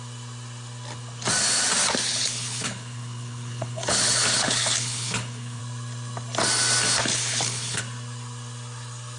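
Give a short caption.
Vibratory bowl feeder of an automatic-feed screwdriver humming steadily.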